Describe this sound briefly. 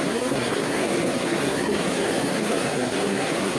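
Fast river rapids rushing over and around boulders: a steady, even rush of water.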